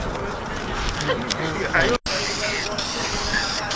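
Aerosol can of Dupli-Color vinyl and fabric spray paint hissing as it is sprayed onto a soft top. After a break about two seconds in, the hiss comes in long passes with short pauses between them.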